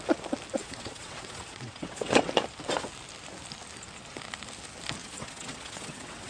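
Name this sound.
frying pan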